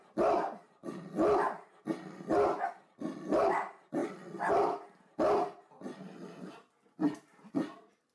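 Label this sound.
dog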